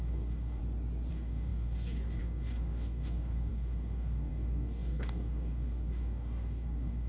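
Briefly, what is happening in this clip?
A steady low hum with a few faint, light ticks scattered through it.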